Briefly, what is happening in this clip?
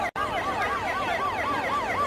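A siren in a fast yelp.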